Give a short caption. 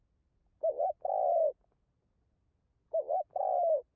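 Spotted dove (chim cu gáy) cooing its challenging call, used as a decoy call to excite other doves.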